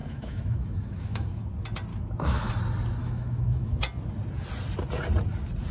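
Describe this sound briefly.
Metal clicks and knocks of a hex tool on a gearbox drain plug being tightened.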